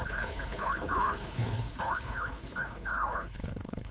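A man reporting live in a 1941 NBC radio broadcast from Honolulu. The voice is thin and narrow like a telephone line, over a steady low drone, with a short break and a few clicks near the end.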